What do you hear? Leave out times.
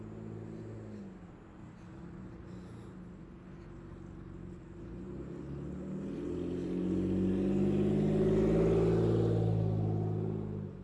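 A car engine running close by. It hums steadily.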